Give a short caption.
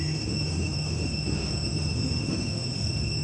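Steady high-pitched drone of an insect chorus over a low, even rumbling background.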